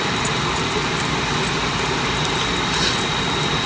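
Steady, faint background noise with a thin high tone running through it; no distinct sounds stand out.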